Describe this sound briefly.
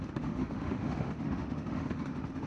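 Breville Sous Chef 16 Peel & Dice food processor running its peeling disc, with whole limes rattling and knocking around the bowl as they spin.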